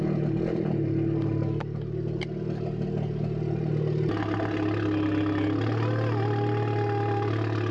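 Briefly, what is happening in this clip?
A VW Golf GTI's turbocharged 2.0-litre four-cylinder running at a steady idle on its first start after a big-turbo (EQT IS38+) swap. Heard from inside the cabin.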